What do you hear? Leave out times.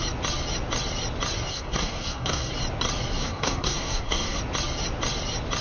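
Chariot CX disc brake rotor rubbing against the caliper's pads as the wheel turns.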